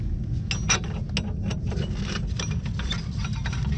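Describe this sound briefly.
Metal tool parts clinking and clicking as a press-type wheel bearing tool is fitted to the rear hub and tightened with a ratchet.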